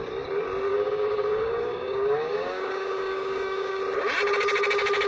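Small engine of a motorized bicycle running with its revs wandering up and down, then holding steady. About four seconds in it picks up with a louder, fast rattling buzz.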